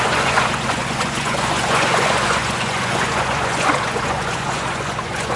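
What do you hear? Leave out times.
Water rushing and splashing as a cargo ship's bulbous bow cuts through the river, with a steady low engine hum underneath.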